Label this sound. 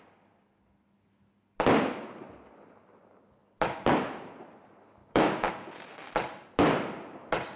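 firework cake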